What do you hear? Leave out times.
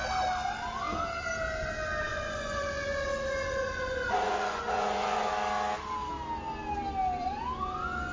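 Fire truck engine running, heard from inside the crew cab.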